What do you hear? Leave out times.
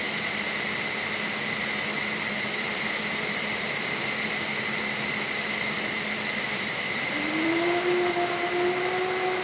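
F-15SG start-up: a steady turbine whine with a rushing, hissing noise.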